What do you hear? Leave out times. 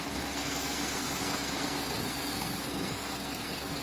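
Tractor-driven groundnut thresher running steadily while it threshes groundnut plants: a constant loud mechanical drone with a steady hum.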